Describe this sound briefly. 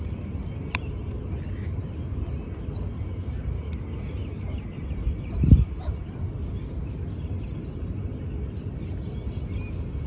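Outdoor ambience of steady wind rumbling on the microphone with faint bird calls scattered throughout.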